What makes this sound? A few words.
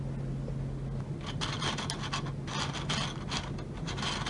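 handling noise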